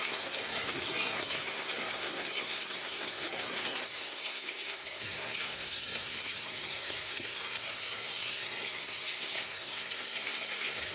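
Chicken drumettes sizzling in hot oil in a wok with shredded ginger: a steady frying hiss with fine crackle, as the pieces are dropped in and stirred.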